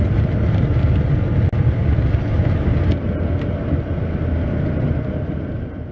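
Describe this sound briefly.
Cockpit noise of a Piper Aztec's twin piston engines running as the aircraft rolls along the runway after landing: a steady low rumble with a few light clicks.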